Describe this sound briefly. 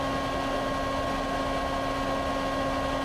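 Small blower fan of a smoker temperature controller running on the desk: a steady hum with a few fixed tones over a soft hiss.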